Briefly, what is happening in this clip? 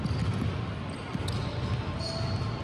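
A basketball bouncing on a gym floor during play.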